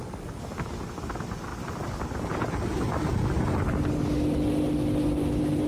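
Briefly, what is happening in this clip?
Outboard motor pushing a flat-bottom boat, its steady drone mixed with wind buffeting the microphone.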